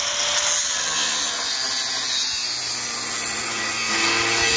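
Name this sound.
angle grinder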